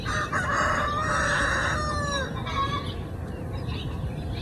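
A faint, drawn-out bird call lasting about two seconds, its pitch bending at the end, followed by a short fainter call about a second later.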